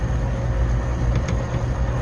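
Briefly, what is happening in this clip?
Oxy-acetylene torch flame burning steadily, a constant low rumble with a hiss, while brazing a Danfoss thermostatic expansion valve joint, with a few light clicks.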